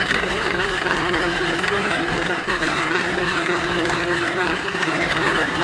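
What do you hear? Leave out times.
RC model powerboat's motor running steadily at speed, picked up close by a camera on board the hull, with water rushing past.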